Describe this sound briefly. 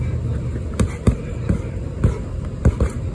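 Boxing gloves punching a padded strike pad strapped to a tree trunk: sharp thuds in quick combinations of several punches, with short pauses between the bursts.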